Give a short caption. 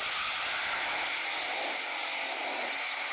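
Pickup truck doing donuts: its rear tires squeal and skid continuously on asphalt.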